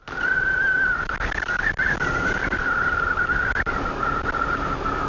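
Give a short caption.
Wind rushing past the microphone of a moving motorcycle, with a steady high whistle that wavers a little in pitch.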